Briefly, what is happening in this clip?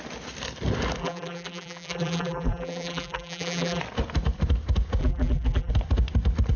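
Hands crushing and squeezing crumbled purple gym chalk mixed with cornstarch: a dense run of crunching and crackling.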